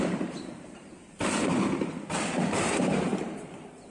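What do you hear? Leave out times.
Gunfire.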